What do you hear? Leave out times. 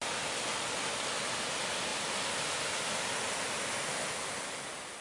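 Snowmelt stream cascading down over boulders.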